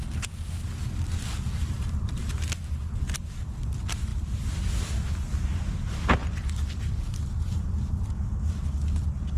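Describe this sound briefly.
Dead, dry annual fountain grass rustling and crackling as it is pulled out of concrete pots by hand, with scattered sharp snaps, over a steady low hum.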